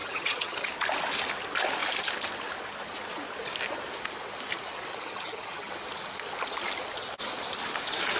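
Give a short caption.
Mountain creek water running over rocks in a steady hiss.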